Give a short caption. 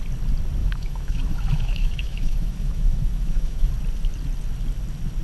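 Muffled low rumble of sea water moving around a GoPro's waterproof housing held just under the surface, with scattered faint clicks.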